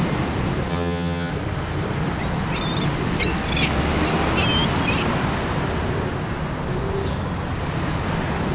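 Outdoor ambience: a steady low rumble with a few short, high bird chirps between about three and five seconds in.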